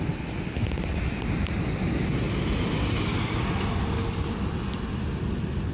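Wind buffeting the microphone with a steady low rumble, while a pickup truck drives past close by, its tyre hiss swelling and fading near the middle. A few sharp clicks about half a second in.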